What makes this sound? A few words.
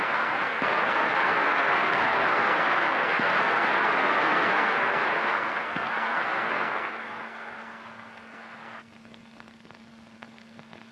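applause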